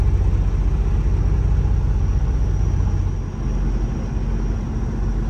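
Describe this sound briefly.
Kenworth semi truck's diesel engine running at low speed, heard from inside the cab as a steady low drone.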